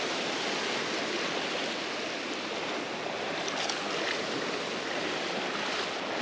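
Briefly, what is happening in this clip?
Ocean surf washing onto a beach: a steady rushing that swells and eases slowly, with wind buffeting the microphone.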